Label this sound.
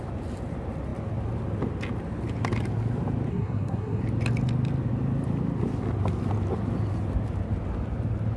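ambient noise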